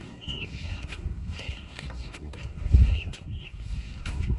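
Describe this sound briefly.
Several short, high, arched chirps from a bird, spread through, over light clicking and rustling of dry straw strands being handled and woven by hand.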